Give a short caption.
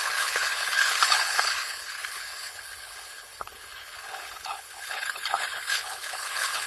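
Skis sliding and scraping over packed snow: a hissing scrape that swells and fades with each turn, with small scratchy clicks.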